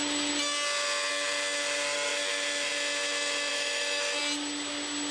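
Table-mounted Triton router running with a steady high whine while its bit cuts a groove in a wooden strip fed across the table; the cutting noise comes in about half a second in and drops away at about four and a half seconds, leaving the motor spinning freely.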